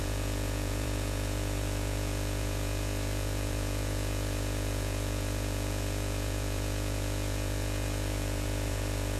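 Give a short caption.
Steady electrical hum and buzz under a constant hiss, unchanging throughout, with no keystrokes or other events heard.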